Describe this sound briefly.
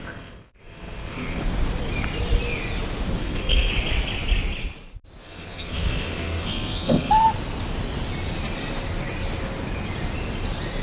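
Woodland birds singing over a steady hiss: scattered chirps and trills.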